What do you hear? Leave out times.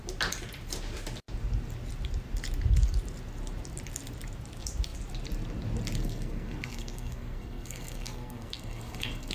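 Slime being pressed, stretched and squeezed by hand, giving sticky clicks, small wet pops and crackles scattered throughout.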